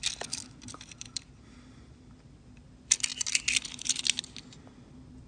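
A small die-cast toy car handled and turned over in the fingers: two short clusters of light clicks and taps, at the start and a little after two and a half seconds in.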